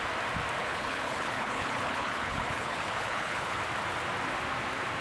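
Heavy rain pouring down, a steady even hiss of the downpour.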